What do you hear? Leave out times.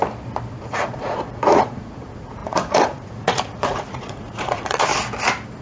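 Paperboard product box being cut open and unpacked by hand: irregular clicks, scrapes and rustles of the blade, box flap and inner tray.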